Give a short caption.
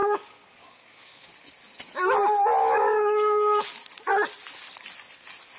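Bluetick coonhound baying: a dozen or so short barks and long, drawn-out bawls in bunches.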